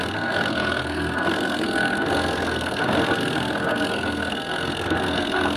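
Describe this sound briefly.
Electric coconut grater running, its motor-driven serrated head shredding coconut flesh pressed against it: a loud steady machine whine over grinding.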